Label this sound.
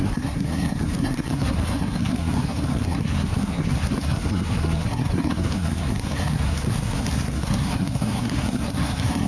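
motorcycle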